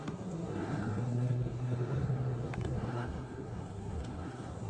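Vehicle engine and road noise heard from inside the cabin: a steady rush with a low engine hum that grows stronger about a second in.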